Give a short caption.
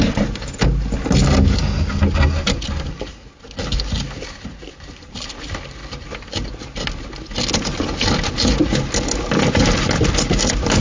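European hedgehog chewing a snail: a dense run of small, crisp crunching clicks and wet smacks as it bites through the shell and flesh.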